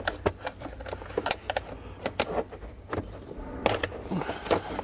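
Irregular sharp plastic clicks and snaps as a plastic trim tool pries plastic clips and a plastic cover loose, with a couple of louder snaps about one and a half and four seconds in.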